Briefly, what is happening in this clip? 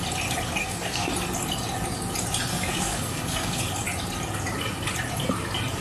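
Aquarium water trickling and dripping steadily, with a scatter of small drips throughout, over a faint steady hum.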